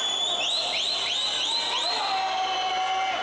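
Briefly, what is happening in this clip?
Spectators cheering during a swimming race over steady crowd and pool noise.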